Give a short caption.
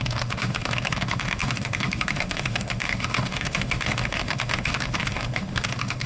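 Steady typing on a custom 60% mechanical keyboard, a Tofu60 with a brass plate, EVA foam in the case and lubed, filmed Gateron Brown KS-3 tactile switches.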